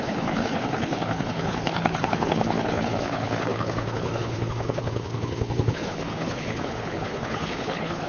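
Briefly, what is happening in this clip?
Helicopter rotor and engine running steadily, a rapid even chop over a low drone.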